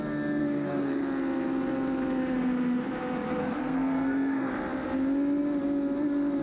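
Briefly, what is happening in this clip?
Suzuki GSX-R1000 (2008) inline-four engine heard onboard at race pace, its revs rising and falling through corners and gear changes.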